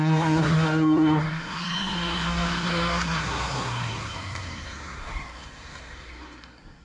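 Random orbital sander with 220-grit paper running on a varnished mahogany tabletop. Its sound drops about one and a half seconds in as it comes off the wood, then it is switched off and winds down, the hum falling steadily in pitch until it stops near the end.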